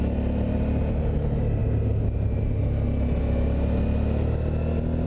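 Suzuki V-Strom motorcycle engine running at steady road revs, its pitch drifting only slightly, with wind noise.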